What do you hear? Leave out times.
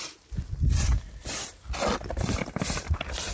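Straw broom sweeping.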